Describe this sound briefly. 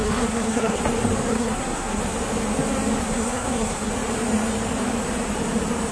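Asian honeybees buzzing as a steady hum over the open combs of a hive under inspection.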